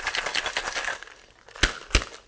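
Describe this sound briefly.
Ice and metal clinking in a two-piece metal cocktail shaker.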